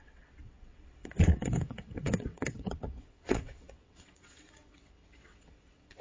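Handling noise: a sharp thump about one and a half seconds in, then light knocks and rustles for about two seconds, and one last knock just before the halfway point.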